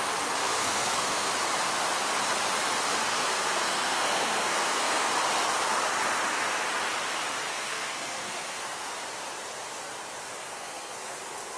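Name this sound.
ocean surf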